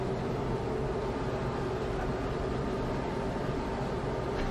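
Mahindra tractor's diesel engine running steadily under load as it pulls a chisel plow through rough, compacted ground, heard from inside the cab.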